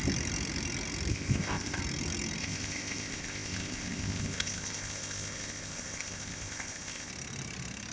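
Bicycle rolling over brick paving, with wind buffeting the microphone and rumbling unevenly, strongest in the first couple of seconds. A steady low engine hum sits underneath from about three seconds in.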